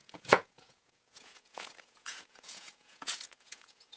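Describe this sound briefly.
Bark-covered logs being handled and shifted on a wooden workbench: faint, irregular scraping and rustling of rough bark.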